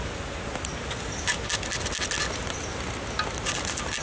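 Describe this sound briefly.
A knife blade scraping along a snake's scaly skin in a metal wok, in irregular runs of short rasping strokes.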